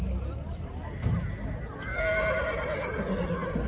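A horse whinnying in a long, slightly wavering call that starts about two seconds in and lasts nearly two seconds, heard over crowd voices and the low rumble of horses milling in a tight pack.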